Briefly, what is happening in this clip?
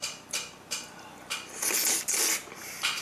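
Spoon scraping and clinking against a bowl as rice is mixed with spicy marinated crab, in irregular clusters of sharp clicks with short pauses between.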